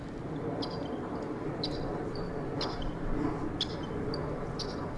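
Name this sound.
footsteps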